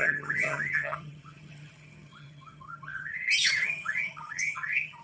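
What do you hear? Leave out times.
White-rumped shama (murai batu) singing.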